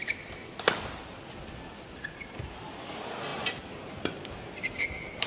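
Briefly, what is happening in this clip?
Badminton rally: irregular sharp racket strikes on the shuttlecock.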